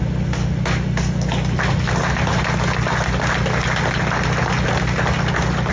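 Audience applauding, the clapping building about half a second in, over a steady low hum.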